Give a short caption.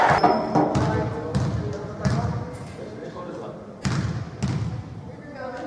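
A basketball being dribbled and bounced on an indoor court during a game, mixed with loud shouts from players and coaches that echo around a large sports hall.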